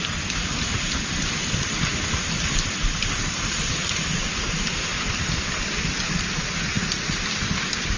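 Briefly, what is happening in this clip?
Steady monsoon rain falling, with scattered drops ticking sharply on a nearby surface over a low, constant rumble.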